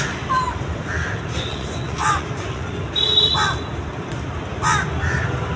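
Short animal calls repeated irregularly, about one a second, with a brief high whistling note a little past the middle.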